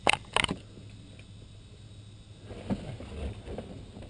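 Two sharp clicks in quick succession near the start, then faint handling noises in a quiet light-aircraft cockpit with the engine not yet running.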